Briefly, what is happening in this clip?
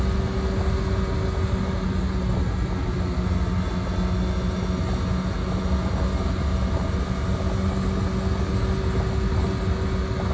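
Honda CB1000R's inline-four engine running steadily at highway cruising speed.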